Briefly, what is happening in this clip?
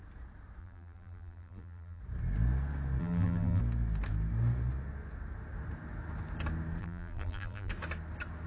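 Engine of the Zeus motorcycle-and-sidecar outfit running on the road, heard from the passenger seat: a steady hum.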